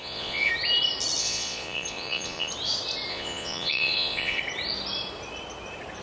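Several birds singing, a busy run of overlapping chirps and whistles over a faint steady outdoor background.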